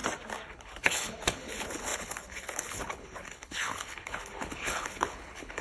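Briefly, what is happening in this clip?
Pages of a spiral-bound sketchbook, stiff with glued-in printouts and collage, being turned by hand: irregular paper rustling and crinkling, with sharp flaps as each page falls over.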